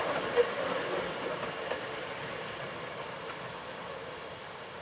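Hakone Tozan Railway electric train running past on its track, fading as it moves away, with a short wheel squeak about half a second in.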